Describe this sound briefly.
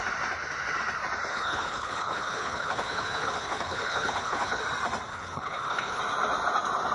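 Toy train running on plastic track with a steady rushing noise.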